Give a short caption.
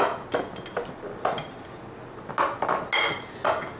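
A utensil scraping and clinking against a glass mixing bowl while stirring a thick chocolate crust mixture by hand.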